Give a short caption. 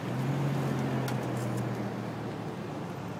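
Road traffic and a steady low engine hum.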